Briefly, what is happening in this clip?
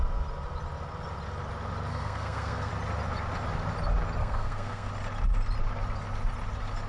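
Heavy diesel engines of a dump truck and a LiuGong B160C crawler bulldozer running at work. The rumble changes character a couple of times as the machines change.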